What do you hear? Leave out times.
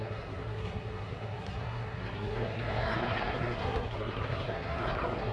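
Victorian Railways Y class diesel locomotive approaching under power, a steady low engine drone that grows gradually louder as it nears.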